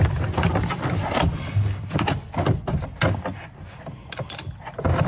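Hand-handling of a vehicle's plastic interior trim panel and seat-belt hardware, with scattered sharp clicks and knocks over low rubbing and rustling.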